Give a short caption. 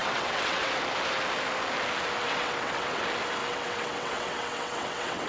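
Radio-controlled model airplane's motor and propeller, heard from a camera on board.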